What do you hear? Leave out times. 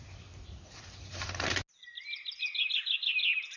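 Birds chirping and singing in short, rapid, repeated trills, over a faint low rumble and a few soft clicks.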